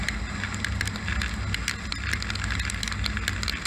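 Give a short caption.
Kawasaki KLR650's single-cylinder engine running steadily at about 50 mph, under a rush of wind and a constant patter of raindrops ticking on the helmet and camera.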